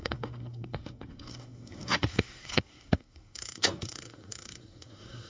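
Spark ignition trial on a Carrier BWB cast iron gas boiler: a quick run of sharp clicks from the pilot spark igniter over a low hum, then a few scattered single clicks and brief rustling near the middle.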